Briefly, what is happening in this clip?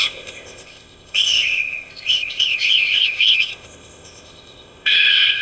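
A falcon calling.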